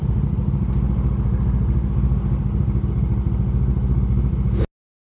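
Honda CBF500 parallel-twin motorcycle engine idling steadily while stopped in traffic. It cuts off abruptly to silence about four and a half seconds in.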